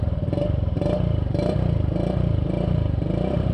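Automatic scooter's engine running through an aftermarket MP7-regulation racing exhaust, its note swelling and easing about twice a second as the throttle works.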